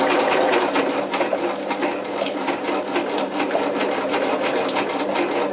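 Sewing machine running steadily, its old needle punching rows of holes through thin card and greaseproof paper, giving a rapid even clicking over the motor's hum.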